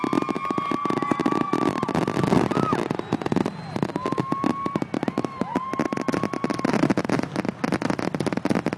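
Fireworks going off in quick succession: dense crackling and popping, with several shrill whistles that each rise briefly and then hold a steady pitch for a second or two.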